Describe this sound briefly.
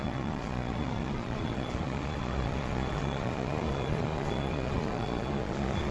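Large truck's diesel engine running steadily, with road traffic noise.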